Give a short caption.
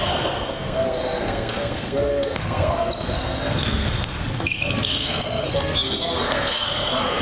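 Basketball being dribbled on a gym's hardwood court, with sneakers squeaking in many short high chirps and players' voices, all echoing in the large hall.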